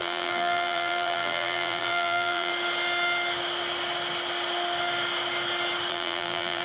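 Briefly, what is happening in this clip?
CNC router spindle running at high speed with a steady whine while its bit carves a relief pattern into a wood panel, the cutting adding a constant hiss.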